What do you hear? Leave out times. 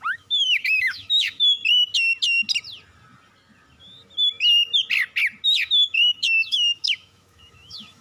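Oriental magpie-robin singing.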